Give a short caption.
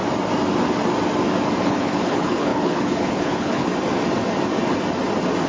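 Car ferry's engines running steadily under way, a constant drone with a steady hum, heard on the open deck near the funnel.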